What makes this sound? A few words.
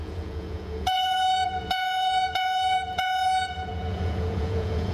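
diesel train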